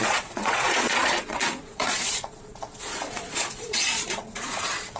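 Steel mason's trowel scraping and clinking against a metal pan of cement mortar, with several sharp knocks among the scrapes, the loudest about four seconds in.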